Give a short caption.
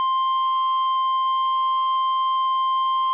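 NOAA Weather Radio 1050 Hz warning alarm tone.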